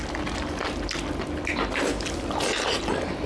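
Hands squishing and mixing rice with chicken curry on steel plates, with chewing and wet mouth sounds: many short sharp clicks and a longer squelching rustle a little under three seconds in.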